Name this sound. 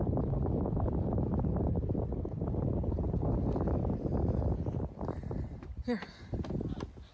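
wind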